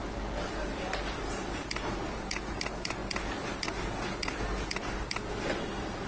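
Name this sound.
computer mouse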